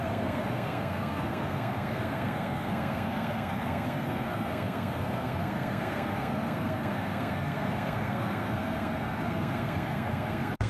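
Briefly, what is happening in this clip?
Loud, steady heavy engine noise as the THAAD launcher truck rolls off the C-17's ramp, a continuous even rumble and hiss.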